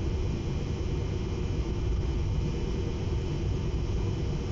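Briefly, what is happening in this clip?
Steady low rumble of a TER regional train heard from inside the passenger car while it runs at speed, with faint steady higher tones over it.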